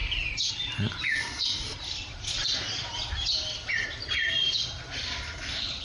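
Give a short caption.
Small birds chirping.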